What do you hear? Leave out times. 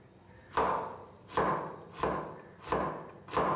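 Chef's knife chopping a red onion on a wooden cutting board: two lighter cuts.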